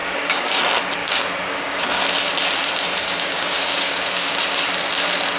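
Stick-welding arc from a 7018 electrode on AC at about 160 amps, crackling on steel box tubing. A few short sputters come as the arc is struck, about half a second in; the crackle then runs steadily from about two seconds in until it stops shortly before the end. The setting is a little too hot, too many amps, and the weld starts to blow out the gap.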